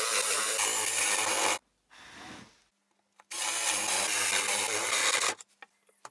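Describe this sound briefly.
A wood chisel scraping and paring across the shield's wooden planks in quick strokes.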